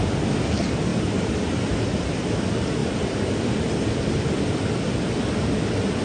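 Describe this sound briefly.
Steady rushing outdoor noise, strongest low down.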